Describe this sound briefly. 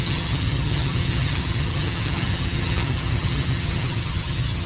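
Ducati Multistrada motorcycle riding at a steady pace, its engine and road noise running without let-up, with a heavy low rumble.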